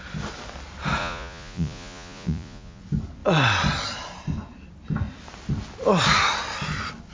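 Couple having sex: rhythmic short grunts about twice a second, breathy gasps, and two long moans falling in pitch.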